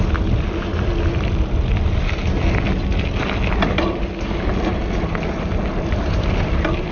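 Trek Roscoe 6 mountain bike rolling along a dirt singletrack: steady wind buffeting on the camera's microphone over tyre rumble, with scattered clicks and rattles from the bike.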